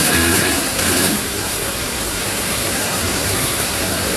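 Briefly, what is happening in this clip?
Automated assembly cell with Epson SCARA robot arms and a rotary indexing table running.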